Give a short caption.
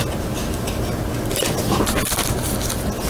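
Trading cards and plastic being handled: two light clicks.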